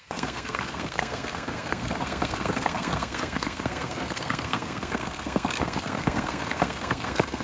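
Heavy rain falling on a narrowboat's painted steel deck: a loud, dense patter of drop impacts. For the first moment it is softer rain over the canal, then the close, louder patter on the steel starts suddenly.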